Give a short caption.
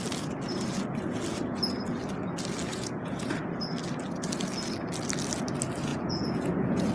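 Crackly scratching and rustling as a cat kneads a plush fleece pillow on a bed of pine straw.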